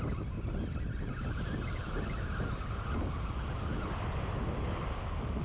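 Steady rush of wind buffeting the microphone, mixed with surf washing onto the beach.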